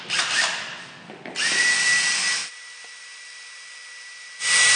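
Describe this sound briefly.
Cordless drill-driver driving screws up into the underside of a wooden tabletop.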